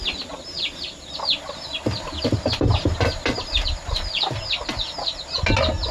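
Birds chirping in a fast, repeated series of high calls, each falling in pitch, several a second. A few sharp knocks of the metal wok lid and spatula against the pan, the loudest near the end.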